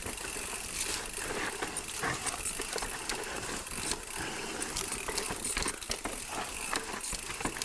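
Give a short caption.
Mountain bike riding fast downhill over a rough trail: a steady rush of tyre and wind noise, with constant rattling and frequent knocks from the bike over the rough ground.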